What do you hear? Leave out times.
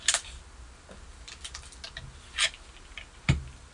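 Trading cards in hard plastic holders being handled and set down on a tabletop: scattered light clicks and taps. The heaviest tap.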